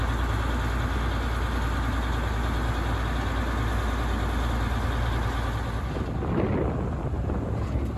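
Vulcan 65-ton diesel locomotive's engine running with a steady low hum. About six and a half seconds in it gives way to the rolling rumble of a caboose on the track, with a few sharp clacks from the wheels.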